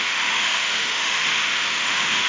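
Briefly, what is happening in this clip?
N scale model passenger train running past close by. A run of sharp clicks comes first.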